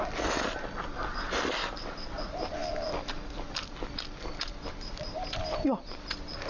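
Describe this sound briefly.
Slurping and chewing of stir-fried rice noodles.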